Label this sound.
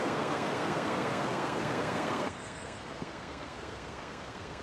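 stream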